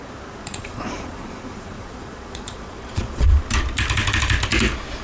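Computer keyboard being typed on: a couple of faint taps early, then a quick run of keystrokes in the second half, the heaviest with a dull thud.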